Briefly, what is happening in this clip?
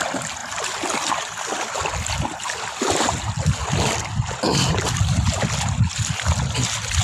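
Footsteps wading through shallow water, splashing and sloshing with each step.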